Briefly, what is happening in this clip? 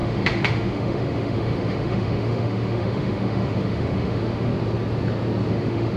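A steady machine hum in the room.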